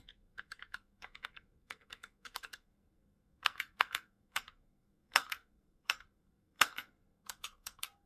Typewriter typing test (typewriter turned off)
Typing sounds from my IBM Electric Typewriter Model 85 (the model 65 and 95 use the same keyboard module and will sound the same) with the typewriter turned off. I flip both power switches as well as push several non-keyboard buttons before I begin typing. This typewriter uses capacative buckling switches (model F) but with a keyboard assembly more similar to the membrane buckling spring keyboard (model M.)
keyboard, keystroke, mechanical, typewriter, typing, vintage